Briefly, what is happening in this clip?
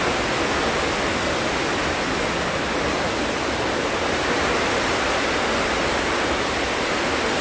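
Heavy downpour: rain pouring down in a steady, loud hiss.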